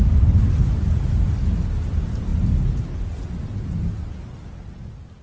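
Thunderstorm: steady rain with a deep thunder rumble underneath, fading out gradually over the last few seconds.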